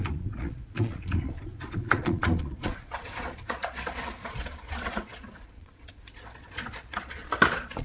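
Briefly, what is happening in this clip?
Screws being turned in by hand with a screwdriver on a Grundfos central-heating pump in a gas combi boiler: irregular small clicks and scraping of metal on metal.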